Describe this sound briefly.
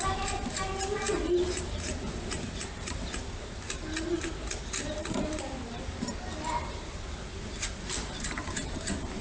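A thin metal blade scraping and cutting at the copper traces where a TV panel's flex cable joins its circuit board.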